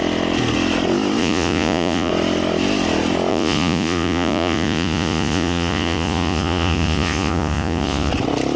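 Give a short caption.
Yamaha YZ450F dirt bike's single-cylinder four-stroke engine revving up and down under changing throttle while being ridden.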